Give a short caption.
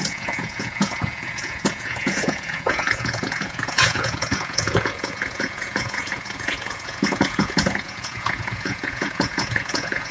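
Electric stand mixer running steadily, its twin beaters churning a thick cream cheese and whipped topping cheesecake filling in a stainless steel bowl.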